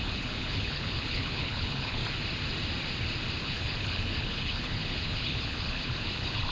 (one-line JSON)
{"title": "茅埔坑溪生態公園, Nantou County - Early morning", "date": "2015-04-30 06:00:00", "description": "Early morning, Crowing sounds, Bird calls", "latitude": "23.94", "longitude": "120.94", "altitude": "470", "timezone": "Asia/Taipei"}